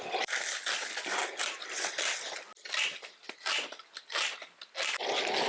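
Hand pruning secateurs snipping through borage stems, a quick irregular run of about a dozen crisp cuts, roughly two a second, as the plants are chopped up small.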